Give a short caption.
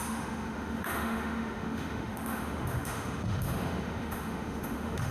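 Table tennis balls clicking off paddles and bouncing on tables in an irregular rally rhythm.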